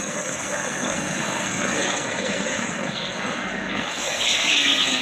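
Air ambulance helicopter running on the ground, its engine and rotor a steady noise.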